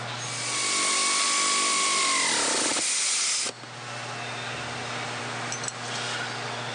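Power tool running down a transmission-mount bolt for about three seconds, its whine falling in pitch as the bolt tightens, then cutting off suddenly.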